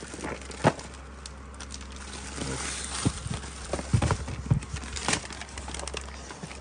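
Packaged items being handled in a cardboard carton: irregular knocks and taps of small boxes against each other and the carton, with plastic bags rustling. The sharpest knocks come about half a second in and again between about three and five seconds in.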